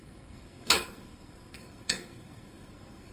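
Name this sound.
electric heater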